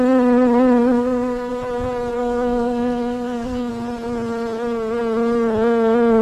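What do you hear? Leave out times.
Honeybees buzzing at an open hive, one flying close to the microphone: a loud, steady wing-beat drone with a clear pitch that wavers slightly.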